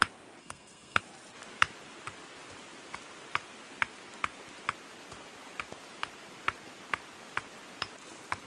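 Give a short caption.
Wood campfire crackling and popping under roasting catfish.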